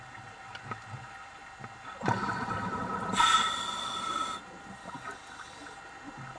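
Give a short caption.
Scuba diver breathing through a regulator underwater, heard through the camera housing.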